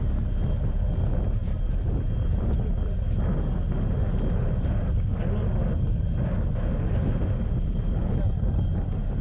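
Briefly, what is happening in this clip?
Busy fishing-harbour background.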